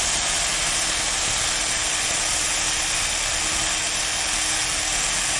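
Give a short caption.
Power tool running steadily with an even high-pitched hiss as an abrasive works a steel tailor's shear blade, resurfacing it to take out pits and discoloration. A faint low hum comes and goes under it.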